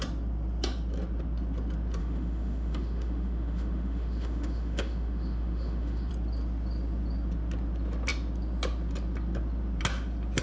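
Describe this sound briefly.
Slide hammer knocking against its stop as it pulls the gimbal bearing out of a MerCruiser gimbal housing. Sharp metal knocks come now and then.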